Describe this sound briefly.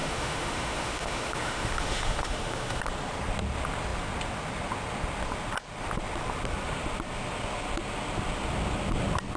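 Heavy rainstorm: a steady rush of rain and wind.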